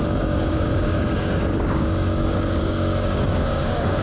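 Small-displacement motorcycle engine running steadily under way, its note holding even, over a steady rush of noise.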